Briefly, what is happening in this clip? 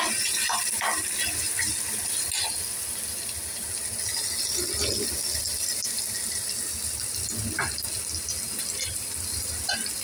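Steel spoon scraping and knocking against a metal kadai while stirring paneer cubes frying in oil, over a steady sizzle.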